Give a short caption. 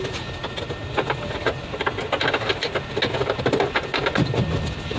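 Scattered clicks, knocks and light rattles of an aluminum extrusion frame and its parts being handled and shifted as the top section is forced down over a water tank.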